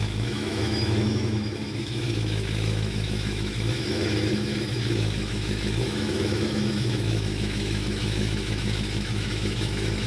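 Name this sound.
truck engine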